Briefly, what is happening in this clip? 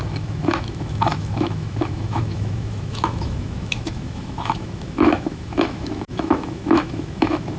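Close-up crunching as a white chalky block coated in creamy paste is bitten and chewed.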